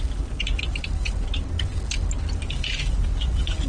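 Computer keyboard keys tapping in quick, irregular clicks as a word is deleted and retyped, over a low steady hum.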